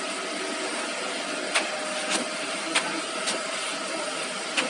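Sharp taps and knocks, about five scattered over a few seconds, as an abrasive sanding belt is handled and pushed onto the rollers and frame of a CD grinding machine. A steady whirring noise runs underneath.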